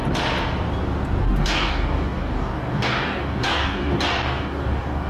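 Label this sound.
spray gun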